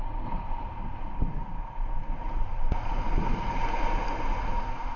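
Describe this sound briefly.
A boat's outboard motor running at slow speed, with a steady whine over water and wind noise.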